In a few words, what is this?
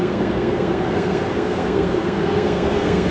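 boat engine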